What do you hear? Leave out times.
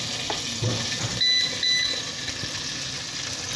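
Air fryer's fan motor winding down as its cycle ends, its hum falling in pitch.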